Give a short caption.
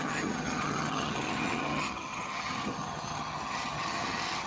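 Nitro-fuelled RC car's small two-stroke glow engine running, a high-pitched buzzing note that wavers up and down in pitch as the throttle changes.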